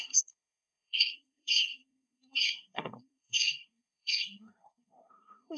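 A small bird chirping over and over, short high calls about once a second. There is a single low thump about two and a half seconds in.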